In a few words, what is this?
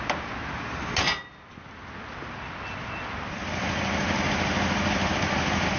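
car door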